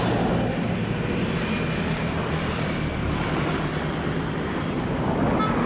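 Steady, distant low rumble of a Boeing 777F freighter's two GE90 turbofan engines on short final, just before touchdown.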